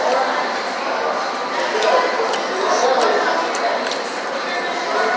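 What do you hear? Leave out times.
Indistinct chatter of many voices in a restaurant dining room, going on steadily, with a few faint clinks.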